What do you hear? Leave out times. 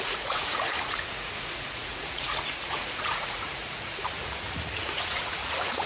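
Water trickling and lapping around a small boat moving along a narrow channel, with scattered light clicks and knocks throughout.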